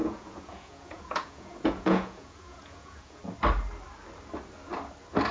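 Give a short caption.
Plastic housing panels of a Jura E8 coffee machine being pried loose with a screwdriver and lifted off: irregular clicks, snaps and knocks of plastic, with a few duller thumps.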